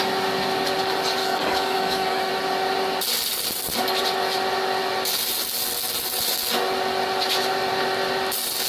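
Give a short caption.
MIG welder laying short welds on steel square tubing.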